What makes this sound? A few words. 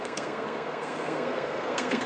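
impact wrench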